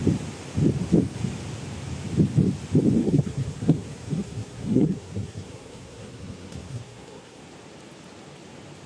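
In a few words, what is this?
wind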